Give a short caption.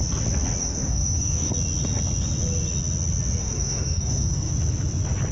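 Insect chorus.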